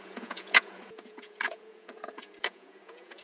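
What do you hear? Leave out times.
Masking tape being pulled from the roll and pressed along the edge of a car's rear window: faint, scattered small clicks and crackles.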